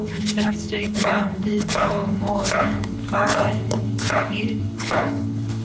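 Kitchen knife chopping green-fleshed melon on an end-grain wooden cutting board: about six sharp knocks of the blade on the board, roughly one every three-quarters of a second.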